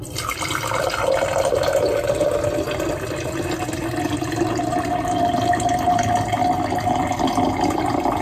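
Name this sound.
water filling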